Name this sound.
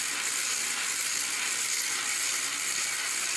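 RC car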